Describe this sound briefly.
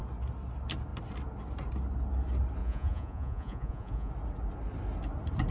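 Steady low rumble with a few light metallic clicks as a brake caliper piston wind-back tool is turned, pushing the piston back to make room for new pads.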